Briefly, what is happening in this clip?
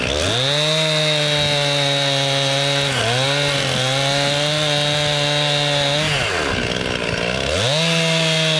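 Two-stroke chainsaw cutting lengthwise along a log, its engine pitch sagging as the chain bites into the wood and climbing again as the load eases, over and over.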